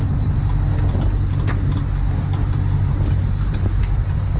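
Fishing boat's engine running steadily with a low drone, under wind and sea noise, with a few faint clicks.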